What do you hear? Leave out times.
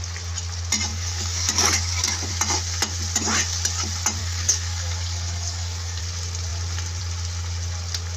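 Chopped onion, tomato and green chillies frying in oil and butter in a pan, sizzling steadily as the tomatoes soften.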